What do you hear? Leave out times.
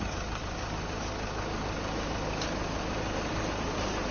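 Tipper truck's diesel engine running steadily while its raised bed tips out a load of earth and rocks.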